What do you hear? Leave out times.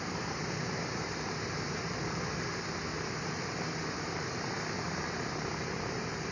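Four radial piston engines of a B-17 Flying Fortress, Wright R-1820 Cyclones, running steadily together while the bomber stands on the ground, a loud unbroken drone of engines and propellers.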